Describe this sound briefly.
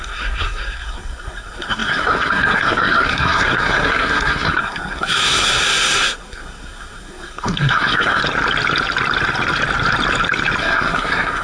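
Scuba diver breathing through a regulator underwater.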